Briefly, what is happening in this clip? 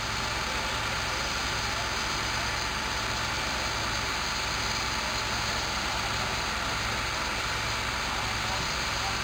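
Fire engines' engines running steadily at the fire scene, a constant low hum under an even noisy rush, with voices in the background.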